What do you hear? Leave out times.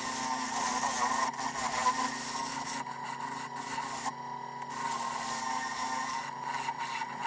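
Gouge cutting the face of a spinning zebrawood platter on a wood lathe: a steady scraping hiss from the cut over a low motor hum.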